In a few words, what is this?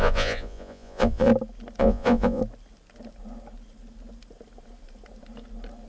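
underwater water noise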